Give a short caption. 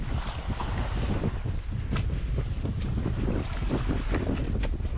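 Steady wind rumbling on the microphone, with sea water lapping against the hull of a small wooden boat.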